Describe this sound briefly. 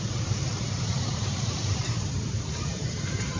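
Steady low rumble with a hiss above it, unbroken outdoor background noise, with a few faint high ticks.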